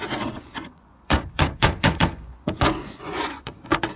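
Irregular sharp knocks and taps, about eight of them, with patches of rubbing close to the microphone: hands and a sleeve working right by the phone as lead flashing is pressed back down onto fibre-cement roof slates.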